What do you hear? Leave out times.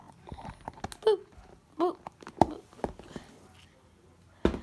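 Hands stretching and squishing slime close to the microphone: scattered sticky clicks and pops, with a few louder knocks from handling.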